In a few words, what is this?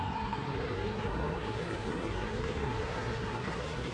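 motorcycle exhaust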